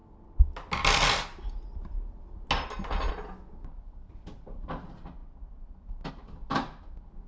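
A metal spoon scraping and clinking against dishes: a soft thump, then two longer scrapes in the first half, then four short clinks.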